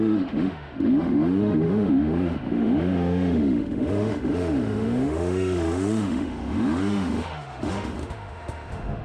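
Dirt bike engine under load on a steep rocky hill climb, the revs rising and falling about once a second as the throttle is worked on and off; near the end the revs drop and the engine runs lower and rougher.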